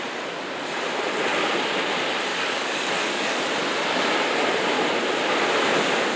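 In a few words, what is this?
sea waves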